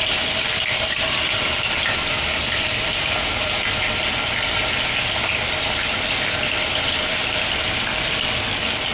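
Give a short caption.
Boneless chicken pieces sizzling in hot olive oil in a nonstick frying pan as they are laid in to shallow-fry: a steady crackling hiss that slowly dies down.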